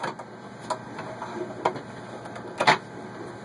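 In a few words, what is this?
sewing machine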